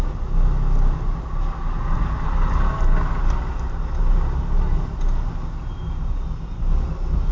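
A Mitsubishi Mirage's engine and tyre noise on the road, a steady low rumble heard inside the car's cabin through the dashcam's built-in microphone, briefly louder about three seconds in.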